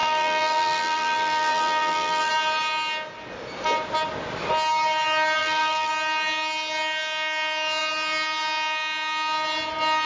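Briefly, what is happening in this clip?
A diesel locomotive's air horn sounds a long chord in several long blasts with short gaps.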